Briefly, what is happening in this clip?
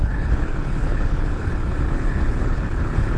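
Motorcycle engine running steadily at cruising speed, heard from the rider's own bike, with wind rushing over the microphone.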